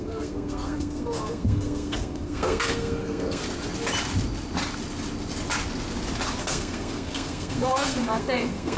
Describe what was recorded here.
A smalll supermarket at the harbour with everything for the daily life. People meet and talk to each other, the beep of the scanner at the cash-desk, an employee counting coins